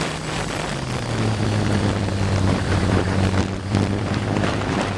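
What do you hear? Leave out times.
Electric motor and propeller of a ParkZone T-28 Trojan RC plane, heard from a camera on board in flight.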